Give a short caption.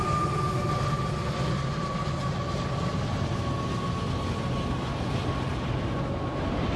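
Train rolling past at speed: steel wheels running on the rails, a steady rumble with a high whine held throughout that slowly sinks a little in pitch.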